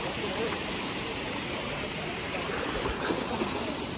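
Steady rush of flowing river water, with faint voices in the background.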